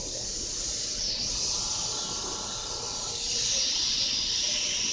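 Kintetsu limited-express train running past the platform as it pulls out: a steady hiss of wheels and running gear, a little louder from about three and a half seconds in.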